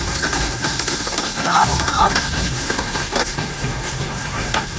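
Octopus sizzling in a hot pan: a steady frying hiss, with scattered knocks of cooking utensils.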